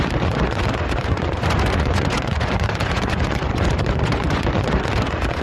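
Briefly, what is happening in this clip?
Wind buffeting the microphone: a loud, steady rumble and rush with rapid fluttering.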